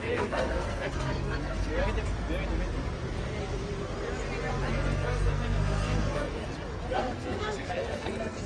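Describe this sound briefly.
Crowd chatter: several people's voices talking at once, none clearly, over a steady low rumble.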